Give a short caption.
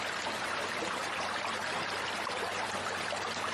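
Small forest stream flowing steadily.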